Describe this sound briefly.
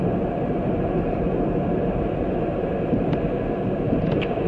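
A road vehicle driving at a steady speed.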